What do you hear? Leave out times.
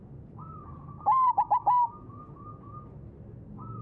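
Zebra doves (perkutut) calling.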